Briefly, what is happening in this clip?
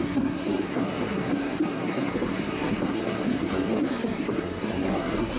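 Narrow-gauge railway carriage running along the line: a steady rumble and rattle from the wheels and coachwork, with irregular clicks and knocks.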